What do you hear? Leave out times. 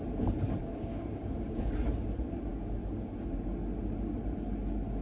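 Car driving slowly through the enclosed car-carrying wagons of the Eurotunnel Shuttle: a low engine and tyre rumble.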